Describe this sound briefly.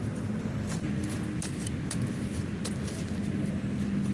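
The metal blade of a long-handled garden tool chopping and scraping into grassy soil.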